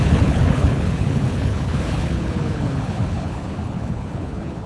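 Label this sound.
ocean waves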